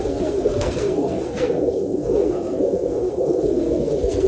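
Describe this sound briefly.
Alföldi-Körösi tumbler pigeons cooing, many birds overlapping in a continuous low chorus.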